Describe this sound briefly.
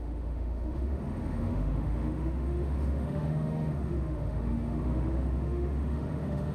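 2004 Mercedes-Benz O530 Citaro's OM457hLA six-cylinder diesel heard from inside the bus.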